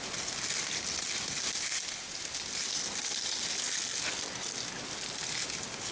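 Dry fallen leaves on grass crackling and rustling as puppies scamper and nose through them, an uneven run of small crunches that grows busier about halfway through.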